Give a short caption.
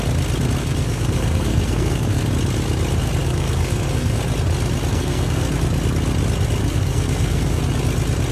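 A Corvair air-cooled flat-six aircraft engine idling steadily at about 1,000 rpm and turning the propeller on its first ground run, running smoothly.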